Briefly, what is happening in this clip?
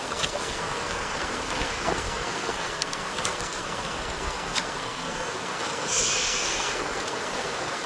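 A small mountain creek running over rocks: a steady rush of water.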